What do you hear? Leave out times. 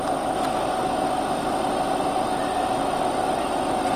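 The JU-01 homemade gas turbine engine of a turbine motorcycle starting up, a steady whine over rushing air.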